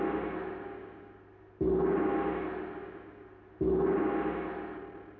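A gong struck three times, about two seconds apart, each stroke ringing out and fading away.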